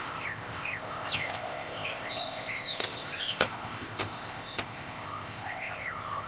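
Birds chirping: many short, quick calls sliding up and down in pitch, over faint open-field ambience, with a few faint clicks.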